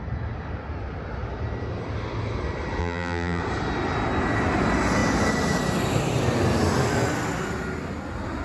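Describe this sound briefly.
Two jet airliners passing low overhead on final approach, one after the other.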